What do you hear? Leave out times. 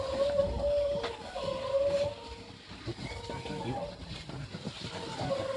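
SAT721 electric multiple unit heard from inside the front cab as it runs slowly along a station platform and brakes to a stop: a low rumble under a steady whine.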